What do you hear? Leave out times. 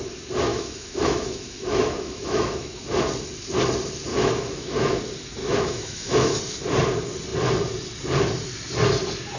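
Narrow-gauge steam locomotive working slowly, with a steady, regular beat of exhaust chuffs over continuous steam hissing.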